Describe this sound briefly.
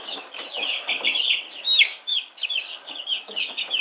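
A batch of baby chicks peeping nonstop, many short, high chirps overlapping, with a few soft knocks beneath them.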